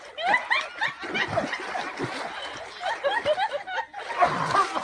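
Someone laughing in runs of short, high-pitched giggles, several a second, with a brief pause near the end.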